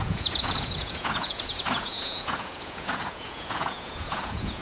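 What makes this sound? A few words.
horse hooves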